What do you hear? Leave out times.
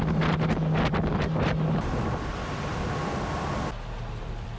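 A motorboat's engine running at speed, with wind rushing over the microphone.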